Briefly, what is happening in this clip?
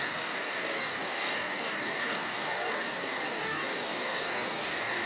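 Insect chorus.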